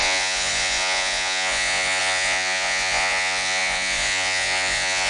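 Electric polisher with a foam pad running steadily with a constant whine, buffing the fresh clear coat on a painted motorcycle fender.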